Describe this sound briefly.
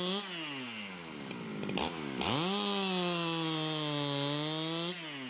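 Woods-ported Husqvarna 395XP two-stroke chainsaw.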